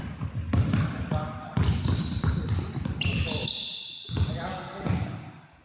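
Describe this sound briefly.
Basketball dribbling and bouncing on a hardwood gym floor, sharp repeated bounces echoing in the hall, mixed with short high sneaker squeaks from players moving on the court.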